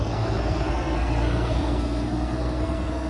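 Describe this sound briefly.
Motor traffic passing on a busy multi-lane road, heard from a moving bicycle.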